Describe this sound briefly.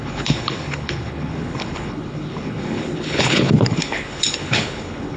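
Handling noise from fitting a rubber CV boot and boot clamp onto a CV axle shaft: scattered light clicks and taps, with gloves rubbing on the rubber.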